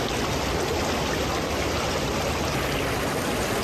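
Water rushing steadily over the rocks of a creek's small rapids.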